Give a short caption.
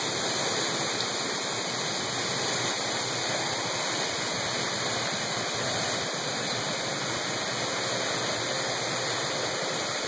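Steady hiss of wintry precipitation, a mix of graupel and snow, falling and striking the wet patio, wooden table and covered grill.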